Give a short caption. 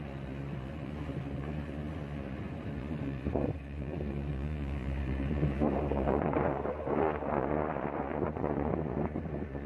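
Speedboat outboard motor running steadily under way, a constant low drone, with gusty wind buffeting the microphone.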